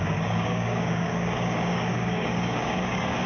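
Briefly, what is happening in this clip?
Engines of off-road trucks labouring in deep mud, held at high revs for long stretches.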